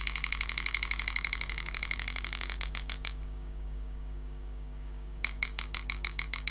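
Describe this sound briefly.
Super EZ graver handpiece striking rapidly as its 98-degree carbide cutter engraves 304 stainless steel.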